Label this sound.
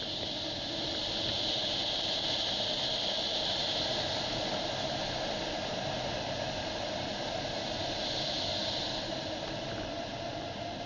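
glider airflow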